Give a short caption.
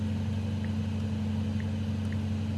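BMW M5 Competition's 4.4-litre twin-turbo V8 running steadily at low revs with no revving, a deep even hum.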